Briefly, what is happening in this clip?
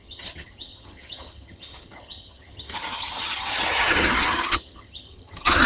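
Fresh banana leaves being handled, shaken, torn and folded: crisp crackles and snaps throughout.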